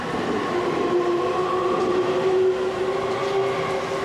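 JR East E657 series limited-express train running past the platform: wheel and rail noise with a steady whine that swells toward the middle and eases off near the end.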